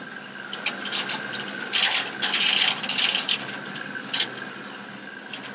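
A boat engine runs steadily underneath. About one and a half seconds in, close scraping and rubbing noises come loudly for a couple of seconds, with a few sharper scrapes before and after.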